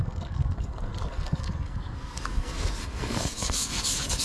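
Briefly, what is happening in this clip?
Water splashing and trickling.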